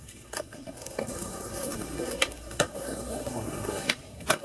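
Skateboard wheels rolling over stone paving tiles, a steady low rumble broken by about six sharp clacks of the board against the pavement.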